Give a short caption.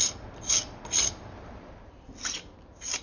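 Steel concave jointer scraping along fresh mortar joints to tool them concave.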